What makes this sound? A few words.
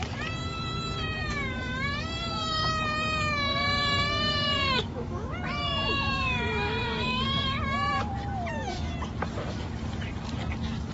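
cat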